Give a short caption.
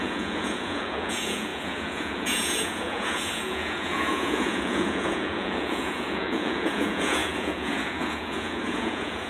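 Freight train of covered hopper cars rolling steadily past, its wheels rumbling and clattering on the rails; the sound turns briefly sharper and higher a few times.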